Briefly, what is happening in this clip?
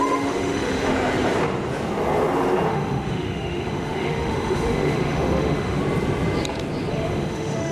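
London Underground 2009 stock train: its motor whine falls in pitch as it brakes into the platform.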